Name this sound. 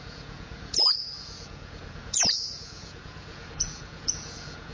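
white-eye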